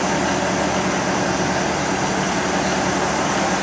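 Diesel railcar idling at a standstill: a steady, unchanging drone with a constant low hum and a layer of hiss.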